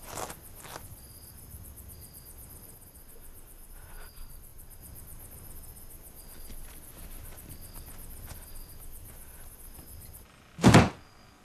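Crickets chirping in a fast, steady pulse over a low rumble, cutting off abruptly about ten and a half seconds in; a moment later comes a single loud, heavy thump.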